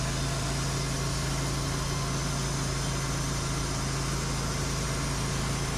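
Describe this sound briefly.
Wood-Mizer LT40 band sawmill running steadily under load, its band blade cutting lengthwise through a cherry log as the saw head feeds along. There is an even, unchanging engine hum with no breaks.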